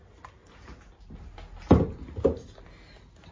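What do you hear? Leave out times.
Silicone spatula quietly scraping a thick cream cheese mixture off a stainless steel bowl and folding it into soft whipped cream.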